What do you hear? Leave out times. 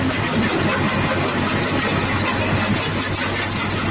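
Portable jaw crusher plant running steadily: its Perkins diesel engine gives a constant low hum under dense mechanical noise from the crusher and conveyor.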